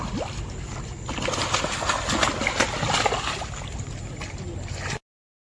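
Water splashing and sloshing as a hooked fish thrashes at the surface of a river, with a run of quick splashes in the middle. The sound cuts off abruptly about four and a half seconds in.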